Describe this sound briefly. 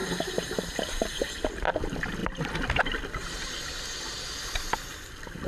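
Scuba diver breathing through a regulator, recorded underwater.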